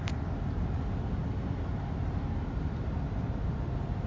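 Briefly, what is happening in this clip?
Steady road noise inside a moving car's cabin at highway speed.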